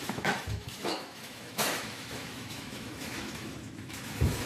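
Kitchen clatter: a few sharp clicks and knocks of dishes and utensils in the first two seconds, then a dull thump near the end.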